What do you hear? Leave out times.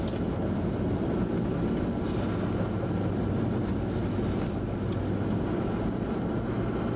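Steady interior noise of a car driving on a snowy road: engine and road rumble heard from inside the cabin.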